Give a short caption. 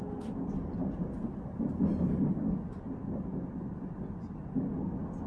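Cabin ride noise of a Korail Nuriro electric multiple-unit train running on the rails: a steady low rumble with a constant hum.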